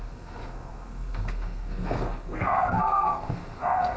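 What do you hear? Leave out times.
Cardboard box and packaging rustling and scraping as a landing net is pulled out of it, ending in a sharp knock.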